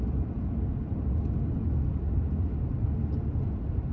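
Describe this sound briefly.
Steady low road and engine noise of a car driving at highway speed, heard from inside the cabin.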